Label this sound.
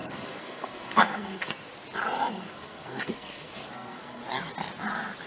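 dog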